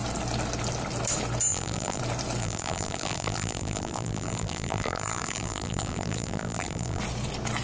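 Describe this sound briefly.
Thick mutton curry simmering in a ceramic casserole dish, with a spoon stirring it and clinking against the dish now and then.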